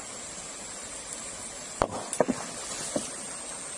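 Steady rush of shallow river water, with a steady high whine above it. About two seconds in comes a quick cluster of short splashes and knocks, with one more about a second later, as a hand reaches into the shallows by the rocks.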